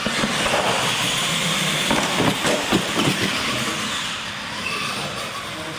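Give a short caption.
Electric R/C monster trucks running flat out on a concrete floor: a steady, hissy whir of motors, gears and tyres that starts suddenly at the green light.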